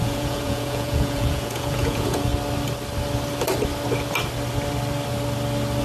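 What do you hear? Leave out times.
Plastic wiring-harness plug being fitted onto a mass air flow sensor.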